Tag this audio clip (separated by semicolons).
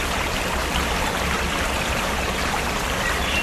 brook; creek; flowing; river; small; stream; water